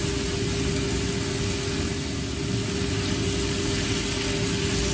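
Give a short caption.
Shallots, ginger and chicken livers sizzling in hot oil in a nonstick frying pan, stirred with a silicone spatula. A steady low hum runs underneath.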